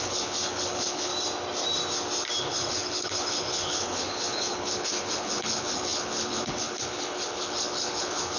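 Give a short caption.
A steel hook pick (a Peterson Gem) scraping and ticking against the spool security pins inside an Iseo five-pin padlock cylinder, held under tension while being single-pin picked.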